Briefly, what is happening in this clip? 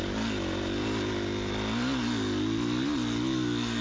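Dirt bike engine heard from the bike being ridden, revving up and down over and over as it is ridden off-road, with a few brief throttle lifts between surges.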